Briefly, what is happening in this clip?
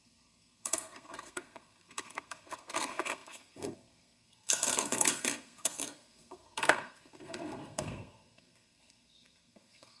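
Metal spoons clinking and clattering on a stainless steel countertop as they are set down and picked up, in several short bursts.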